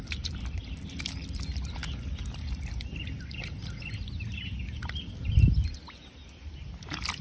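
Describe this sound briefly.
A hand squelching and sloshing through wet mud and shallow muddy water.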